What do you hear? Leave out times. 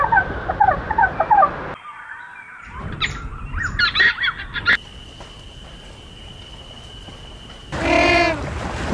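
A string of different animal calls, one after another.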